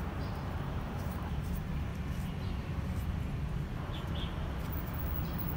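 Steady low hum with a few faint, light clicks from handling a small folding-knife blade and its wooden handle.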